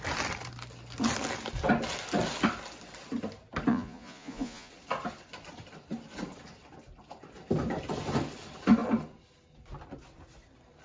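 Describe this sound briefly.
Close, irregular handling noises of food being prepared: rustling, scraping and sharp knocks as a bagel is pulled apart and handled.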